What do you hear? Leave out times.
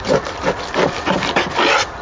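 Big kitchen knife slicing through raw pork and knocking on a wooden cutting board, in a run of short scrapes and taps.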